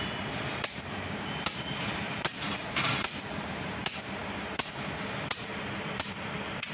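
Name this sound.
hammer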